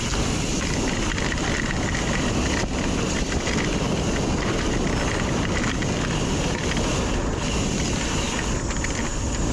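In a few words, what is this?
wind noise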